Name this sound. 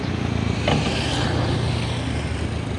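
vehicle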